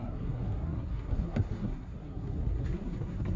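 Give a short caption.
Wind buffeting a mountain biker's camera microphone on a descent of a dirt singletrack, a constant deep rumble, with scattered knocks and rattles from the bike going over the trail.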